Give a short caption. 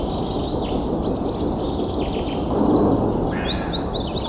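Many birds chirping and trilling over a steady background hiss of outdoor ambience.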